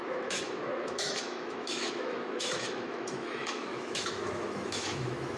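Spatula knocking against a stainless-steel saucepan, sharp knocks roughly every two-thirds of a second, as a block of paraffin wax is stirred and pushed around to melt. Under it runs the steady hum of an induction cooktop.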